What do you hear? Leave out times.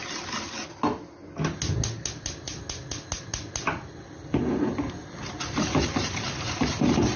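Wire whisk beating a milk, flour and sugar mixture in a stainless steel pot, its wires scraping and rattling against the pan in quick rhythmic strokes.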